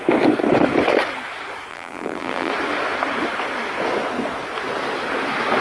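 Small waves washing on a sandy beach, a steady soft hiss, after a few sharp clicks in the first second or so.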